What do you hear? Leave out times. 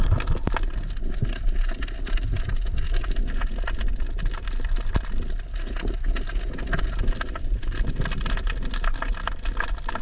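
Water gurgling and sloshing close to the microphone as a spearfishing diver moves through the sea, with a few irregular low thuds.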